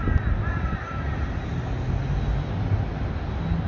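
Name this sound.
crow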